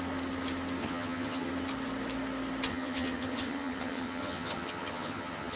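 Cardboard blind box and plastic packaging being handled and opened: scattered small crinkles and clicks over a faint steady hum.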